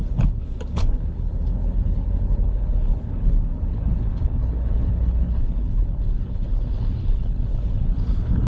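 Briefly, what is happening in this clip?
Car being driven, with a steady low engine and road rumble heard from inside the cabin and scattered faint clicks over it.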